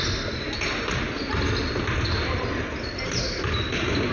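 Basketball bouncing on a hardwood gym floor during play: irregular thumps every half second to a second, echoing in the gym over a steady background of crowd and player noise.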